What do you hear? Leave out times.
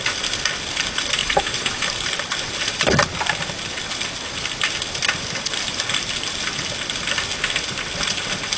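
Underwater sound from a camera carried by a freediver.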